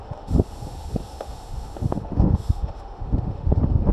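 Riding noise of a road bicycle rolling along an asphalt road, picked up by an action camera worn on the rider: low wind and road rumble with many irregular bumps and rattles.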